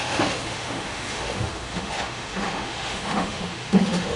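Wooden spoon stirring chopped greens in a stainless steel pot, with a few soft scrapes over a low, even sizzle of the greens cooking.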